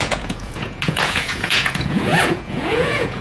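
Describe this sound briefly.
Zipper of a hard-shell suitcase being pulled open in several rasping strokes, each rising and falling in pitch. A few sharp clicks and knocks come between the strokes.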